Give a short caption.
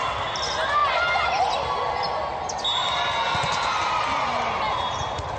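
Indoor volleyball being played: the ball being struck and bouncing at intervals, under steady indistinct calling and chatter from players and spectators in a large echoing hall.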